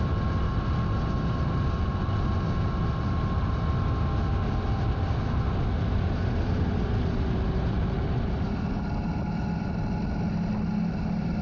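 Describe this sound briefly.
Motorcycle engine running and wind rushing over an onboard camera while riding along a road.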